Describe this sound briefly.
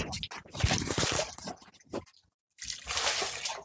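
Water poured from a plastic dipper over a person's head, splashing onto a concrete floor in several uneven bursts.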